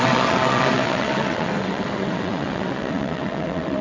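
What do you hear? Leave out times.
Translohr rubber-tyred tram running along its guide rail, giving a steady electric whine.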